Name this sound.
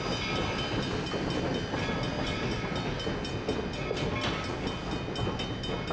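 steam train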